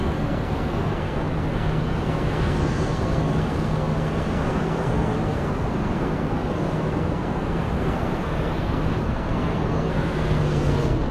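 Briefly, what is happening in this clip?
First-generation Toyota Tundra V8 pickup driving.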